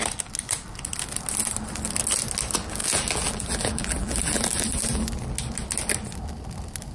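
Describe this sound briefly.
Packaging being crinkled and torn open by hand.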